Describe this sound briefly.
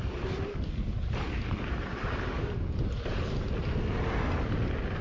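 Wind buffeting the microphone of a camera riding along on an e-mountain bike, with a heavy low rumble of tyres rolling over dirt.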